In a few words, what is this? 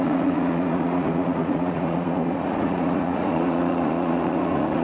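car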